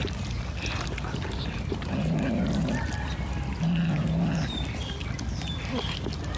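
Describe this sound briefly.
Several cats eating cooked chicken off a carcass: wet chewing and tearing with scattered sharp clicks, and a few short low growls.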